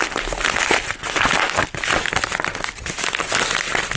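A yellow padded paper envelope being torn open by hand, the paper ripping and crinkling in irregular crackles, loudest about a second and a half and two seconds in.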